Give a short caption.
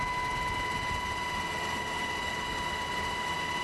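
Helicopter noise in edited segments. First a loud, steady rotor and engine sound with a high whine.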